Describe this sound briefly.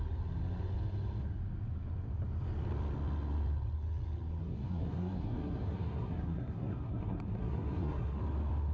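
2001 Dodge Ram's 5.9 Cummins turbo-diesel inline-six pulling hard down the road while trailing black smoke, heard close from outside the truck.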